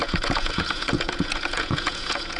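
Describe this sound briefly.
Lapierre Zesty TR full-suspension mountain bike clattering down a wet, rough trail: a constant run of irregular knocks and rattles from the bike and tyres striking rocks and roots, over a steady hiss of tyres through mud and water.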